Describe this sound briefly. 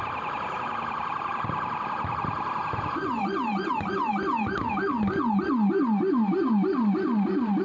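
Emergency vehicle siren wailing, rising and falling slowly.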